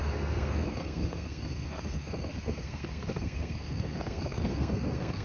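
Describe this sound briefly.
John Deere tractor running while its grain cart's auger unloads shelled corn into a semi's grain trailer: a steady engine rumble under the rushing crackle of kernels pouring onto the load, with wind on the microphone.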